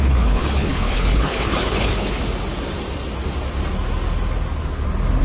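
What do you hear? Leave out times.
Heavy diesel engine of a Komatsu bulldozer at work.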